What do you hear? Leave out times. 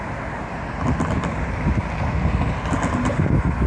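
An SUV drives past close by.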